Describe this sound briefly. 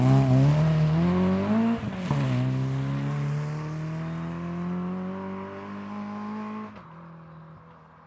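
Rally car engines revving hard through the gears, the pitch climbing and dropping back at each shift.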